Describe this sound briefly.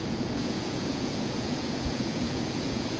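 River rapids: fast, shallow water rushing white over and around boulders, a steady, unbroken rush with no let-up.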